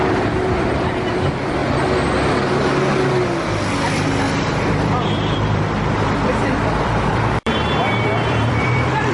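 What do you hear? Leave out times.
Steady low rumble of a vehicle engine idling close by, with voices talking in the background.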